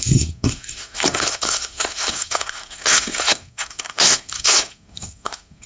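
A sticker packet wrapper is torn open and the stickers are rustled out by hand: several short rips and crinkles. The loudest are about three and four-and-a-half seconds in.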